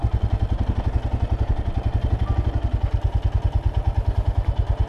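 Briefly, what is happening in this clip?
Royal Enfield Himalayan's single-cylinder engine idling.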